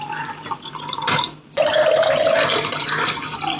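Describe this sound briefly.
Water poured from a small glass jug into two tall glasses of juice, one after the other, the pitch of each pour rising as the glass fills. A short knock comes between the two pours.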